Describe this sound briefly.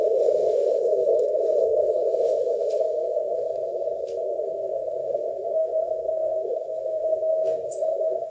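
Weak Morse code (CW) beacon keyed on and off just above a band of receiver hiss, heard through an Icom IC-7300 transceiver's 450 Hz CW filter.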